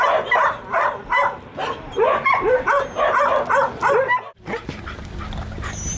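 Dog barking and yipping in quick succession, about a dozen short high barks, stopping suddenly about four and a half seconds in and leaving a low steady rumble.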